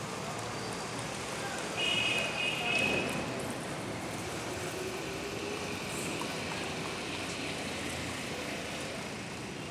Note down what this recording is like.
traffic, busses, trucks, motorbikes, horse carts